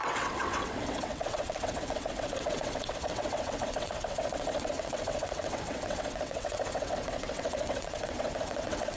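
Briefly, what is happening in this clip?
Two short hisses of a pump spray wetting the model with fixative.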